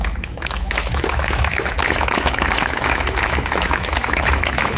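Audience applauding, a dense patter of many hands clapping that starts a moment in and carries on steadily.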